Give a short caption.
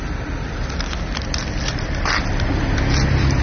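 Road traffic passing on a forest road.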